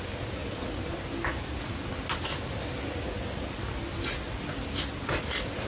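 Hands patting and pressing soft yeast dough flat between the palms: a few faint, short pats and clicks, spaced unevenly.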